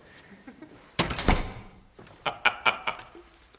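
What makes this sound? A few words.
door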